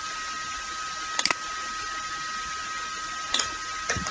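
Computer mouse clicking: one sharp click about one and a half seconds in, then a few fainter clicks near the end, over a faint steady high-pitched hum.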